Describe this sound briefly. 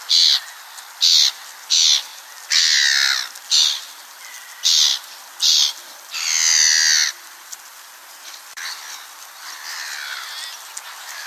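Black-headed gulls calling.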